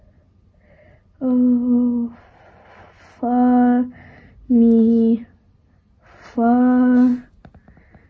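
A girl's voice singing four held notes at about the same pitch, each just under a second long and spaced a second or so apart: note names sung aloud in solfège.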